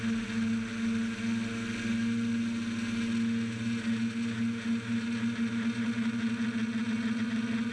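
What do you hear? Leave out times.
Quadcopter's electric motors and propellers humming steadily, heard from the camera mounted on the craft.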